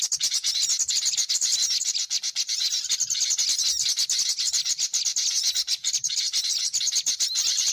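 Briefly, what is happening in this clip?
Dense, unbroken chorus of many small wild birds chirping and twittering rapidly all at once, high-pitched and loud. A bird-lure recording of noisy small birds, played to draw wild small birds in.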